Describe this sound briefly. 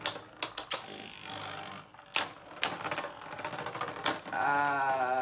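Two Beyblade spinning tops running in a plastic stadium, knocking against each other and the walls in a string of sharp irregular clacks over a steady whirr.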